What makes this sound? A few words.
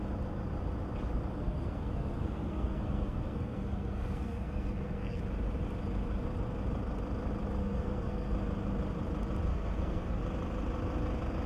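city ambience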